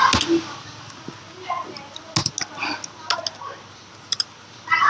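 Sparse clicks of computer keys, single clicks spread a second or so apart.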